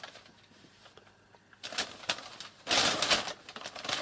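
Sheets of paper rustling and crinkling as a kitten pounces and scrabbles on them: a couple of short crackles about two seconds in, then a louder burst of crinkling about three seconds in.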